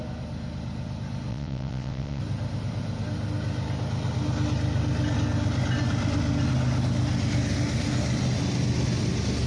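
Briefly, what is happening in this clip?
BNSF freight train's diesel locomotives approaching and passing close by, the engine drone building to its loudest as they go past.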